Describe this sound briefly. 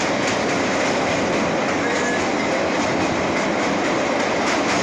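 Train running at speed, heard from inside a carriage through an open window: a loud, steady rumble of wheels on rail with faint regular clicks as it crosses a steel truss bridge.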